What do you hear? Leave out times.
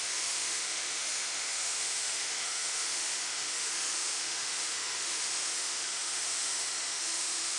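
Handheld electric mold sprayer running steadily, its motor humming under a loud, even hiss as it sprays mold encapsulator out as a fine mist.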